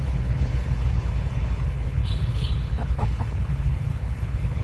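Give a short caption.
Steady low rumble.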